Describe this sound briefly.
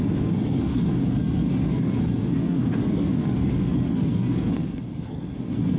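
Steady low rumble of jet airliner cabin noise from engines and airflow during descent, heard from a window seat.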